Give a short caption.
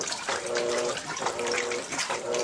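Electrolux Premium Care LWI13 washing machine washing a load of clothes.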